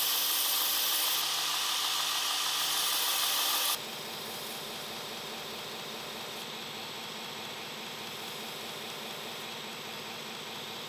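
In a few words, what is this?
belt grinder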